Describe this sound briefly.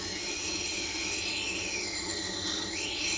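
Knife blade being ground on a motor-driven sharpening stone: a steady grinding hiss over a low motor hum, its pitch sweeping up and down as the blade is drawn back and forth across the stone.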